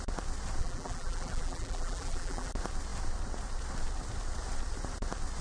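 Vinyl record surface noise from a stylus riding a spinning record: a steady crackle and hiss over a low rumble, with a sharper click about every two and a half seconds.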